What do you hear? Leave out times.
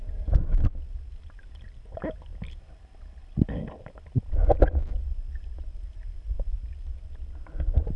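Muffled underwater noise picked up by a GoPro camera in its waterproof housing: a constant low rumble of moving water, with irregular knocks and short gurgling swishes.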